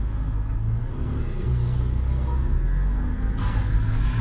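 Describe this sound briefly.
Ferrari F8 Spider's twin-turbo V8 running steadily at low revs, a deep rumble without hard revving.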